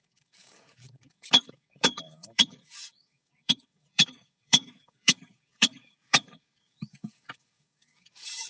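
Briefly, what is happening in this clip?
Hammer striking metal.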